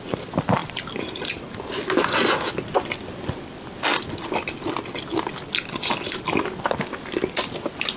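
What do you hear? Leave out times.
Close-miked eating of instant noodles and satay.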